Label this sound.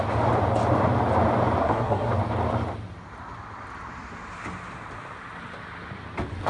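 pickup truck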